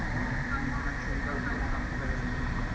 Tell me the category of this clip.
Soundscapes > Nature